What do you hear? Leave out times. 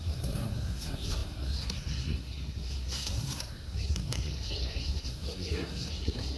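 Outdoor garden ambience: faint, scattered bird chirps over a low, steady rumble, with a few soft clicks.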